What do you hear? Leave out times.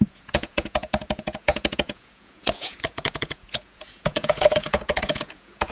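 Computer keyboard typing in quick bursts of keystrokes with short pauses between them.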